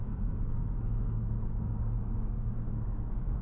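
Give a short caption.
Truck engine running at a steady cruise, a constant low hum over tyre and road noise.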